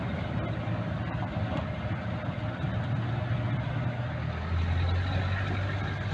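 4x4 jeep's engine running as it drives over a rough gravel track, a steady low drone under road and cab noise. The drone grows louder about four and a half seconds in.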